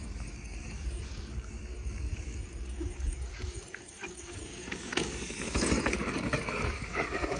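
Mountain bike rolling down a steep sandstone slab, its tyres rolling and crunching over rock and grit, loudest about five and a half seconds in as it passes, with wind rumbling on the microphone.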